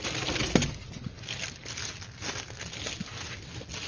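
Clear plastic sleeves on wallets crinkling in irregular bursts as the wallets are picked up and laid down on a table, with a couple of light knocks in the first second.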